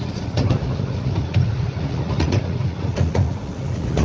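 Miniature railway train running along the track, heard from one of its coaches: a steady low rumble with irregular sharp clicks of the wheels over the rails.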